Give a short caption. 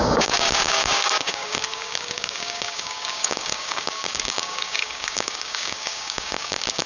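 Ratchet of a torque wrench clicking as the lower intake manifold bolts are taken to final torque. There are quick runs of small metallic clicks.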